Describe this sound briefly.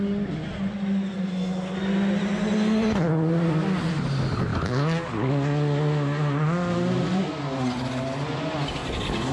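Rally cars at speed on a tarmac special stage, engines revving hard with the pitch climbing and dropping again and again through gear changes, cars passing one after another, with tyre squeal in the corners.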